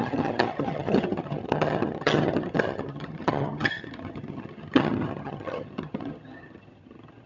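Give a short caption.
Fingers rubbing and squeezing a latex balloon.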